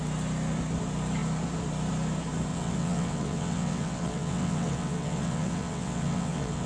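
Electric air blower on a coal forge running with a steady, even hum.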